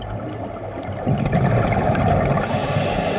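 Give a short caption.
Underwater scuba breathing through a regulator, picked up by the camera.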